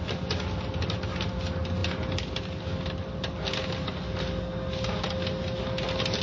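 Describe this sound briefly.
Soft-cloth strips of an automatic car wash slapping and rubbing across the car's hood and windshield, heard from inside the car: rapid, irregular slaps over a steady machinery hum.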